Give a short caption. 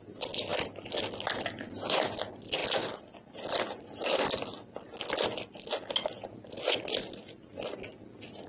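Hands squeezing and kneading slime studded with small beads, giving sticky crackling, crunching pops.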